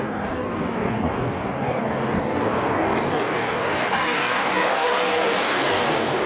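IMSA race car engines running at speed on the track, a loud continuous engine noise that grows to its brightest and loudest about four and a half to five and a half seconds in as a car comes nearest.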